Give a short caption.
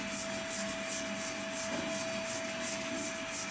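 White cotton gloves rubbing against a watch's rubber strap and case as it is handled and turned, with a couple of light knocks. Under it run a steady tone and a fast, even, faint ticking.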